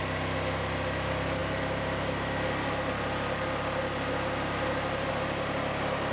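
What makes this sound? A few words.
ATV engine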